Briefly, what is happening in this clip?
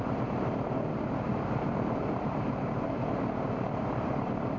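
Ilyushin Il-14's right engine, a Shvetsov ASh-82T 14-cylinder radial, running at a steady speed with its propeller turning, in a ground run-up to test it after its oil cooler was replaced.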